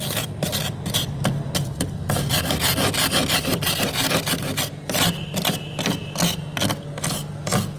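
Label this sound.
frost scraping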